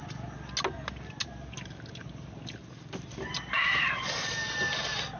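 A rooster crows once, a call of about a second and a half starting nearly three and a half seconds in, the loudest sound here. Before it come a few sharp mouth clicks and smacks from eating the fruit.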